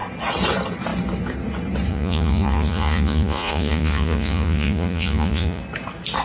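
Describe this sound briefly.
Close-up eating sounds of wide flat noodles in soup: chewing and biting, with frequent short, wet mouth clicks and smacks at an uneven pace.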